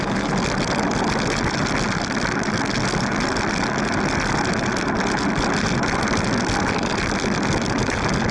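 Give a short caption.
Steady wind and road rush on the microphone of a camera mounted on a moving bicycle, with a fluctuating low rumble.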